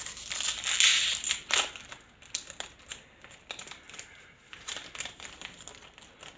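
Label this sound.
wrapper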